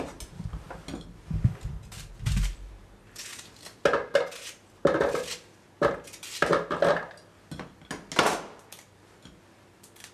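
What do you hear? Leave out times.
Clatter and knocks of plastic food-processor parts being handled and fitted together: the chopper bowl, blade and lid set down and clicked into place, with pieces of onion and green chilli dropped into the bowl.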